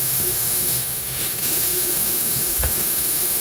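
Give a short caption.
Kitchen tap running steadily into a stainless steel sink, the stream splashing into a bowl of cut oxtails as they are rinsed.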